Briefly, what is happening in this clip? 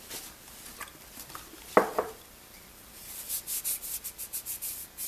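Paper towel rubbing Danish oil into a wooden spinning top: soft, scratchy wiping strokes.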